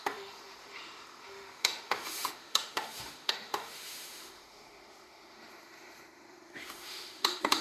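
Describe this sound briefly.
Sharp plastic clicks of buttons being pressed on a portable DVD player, in irregular groups, with the player's sound muted.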